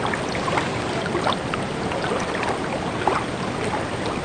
種瓜坑溪, 埔里鎮成功里, Taiwan - In the river stream
Brook, In the river, stream
Zoom H2n MS+XY